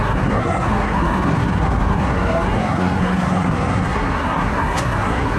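Steady hiss of road traffic, with a vehicle engine's hum that fades about three and a half seconds in.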